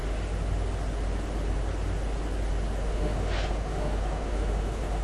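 Steady low rumble with fluctuating background noise, and a short hiss about three seconds in.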